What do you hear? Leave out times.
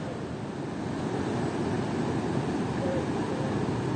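Steady rushing of a fast-flowing mountain river running over rocks.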